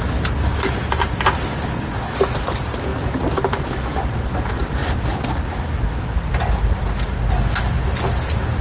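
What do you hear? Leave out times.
Steel V-link ATV tire chain clinking and jingling in irregular bursts as its links are handled and hooked together on the inside of the tire.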